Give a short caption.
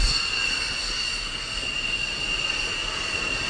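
Jet engines of a large four-engine military transport aircraft at takeoff power.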